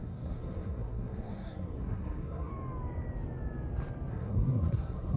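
Electric ducted fan of a 3D-printed RC F-16 jet whining and falling steadily in pitch as it throttles back on the landing approach, over low wind rumble on the microphone. A couple of low thuds come near the end.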